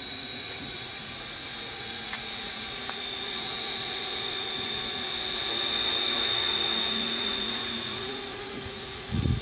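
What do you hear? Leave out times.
Homemade remote-control model helicopter in flight, its motor and rotor making a steady high whine that swells and fades as it flies around.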